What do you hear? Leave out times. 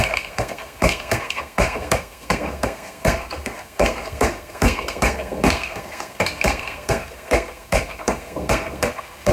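Boxing gloves punching a floor-to-ceiling ball.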